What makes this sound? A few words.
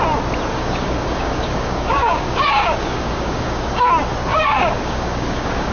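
bird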